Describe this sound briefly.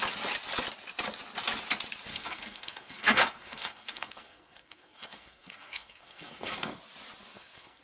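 A ferret scrabbling and tugging a cloth out of a plastic bin and across a carpet.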